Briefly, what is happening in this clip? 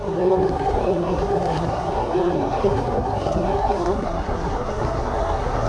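Jeep Wrangler JK driving on a dirt trail.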